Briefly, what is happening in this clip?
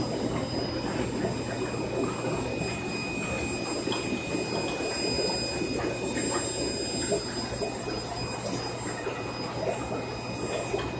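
Aquarium filtration and aeration running: steady bubbling, trickling water over a constant low hum from the pumps, with a faint steady high whine.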